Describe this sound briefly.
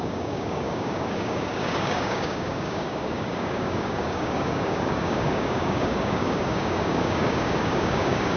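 Small ocean waves breaking and washing up a sandy beach: a steady surf that swells and eases.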